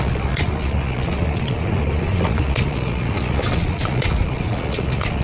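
Metal trad climbing gear clinking: a few separate sharp clicks of carabiners and protection knocking together, about four in all, over a low steady background rumble.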